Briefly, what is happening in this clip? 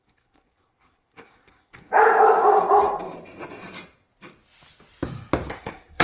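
A steel wood chisel scraping and paring raised chips off a particleboard countertop in many short strokes, with small clicks and scrapes. A dog barks loudly in drawn-out bursts.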